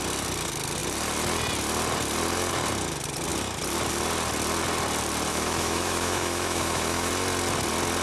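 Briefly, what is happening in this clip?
Go-kart's Briggs & Stratton small engine running, its speed wavering up and down as the throttle cable is worked by hand.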